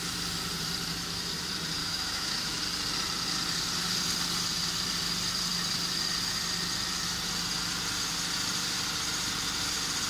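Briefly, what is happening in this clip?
PE film water-ring pelletizing line running: a steady hum of its motors with a constant hiss over it.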